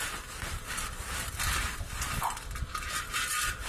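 A cloth rubbed hard and fast over a rusty motorbike spoke wheel rim: a run of quick, uneven scrubbing strokes.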